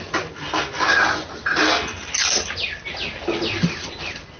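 Close mouth sounds of children eating pani puri: the crisp puri shells crunching and being chewed in short, irregular bursts. A few quick falling chirps come about three and a half seconds in.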